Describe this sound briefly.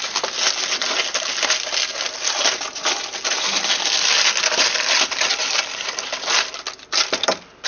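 Aluminium foil being unwrapped and crumpled by hand.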